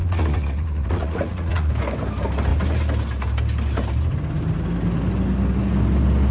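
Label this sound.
garbage truck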